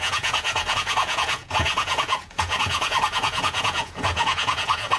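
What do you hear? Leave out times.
Hand sawing through a small wooden bar.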